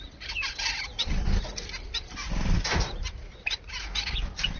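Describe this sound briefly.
A broody hen clucking softly and on and off to her small chicks.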